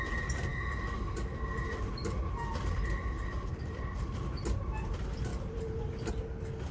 Recorded on a train while going through a windy mountain pass